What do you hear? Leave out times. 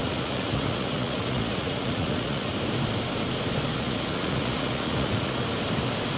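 Heavy rain falling on a car's roof and windshield, heard from inside the car as a steady, dense noise.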